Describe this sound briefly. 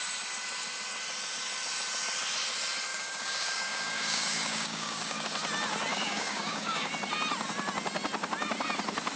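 Two-bladed utility helicopter running close by, rotor turning: a steady high turbine whine over rotor wash noise, with a rapid rhythmic blade beat. The sound jumps in level a few times where the shots change.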